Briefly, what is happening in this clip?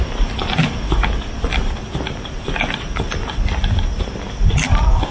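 Footsteps on hard pavement.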